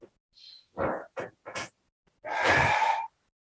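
A person breathing audibly: a few short breaths about one to two seconds in, then one long sighing exhale, the loudest sound, lasting just under a second.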